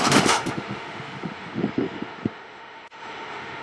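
Wind rushing and buffeting on the phone's microphone outdoors: a gust in the first half-second, then a steady hiss with a few short low thumps.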